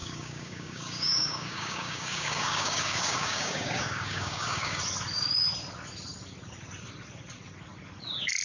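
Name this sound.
birds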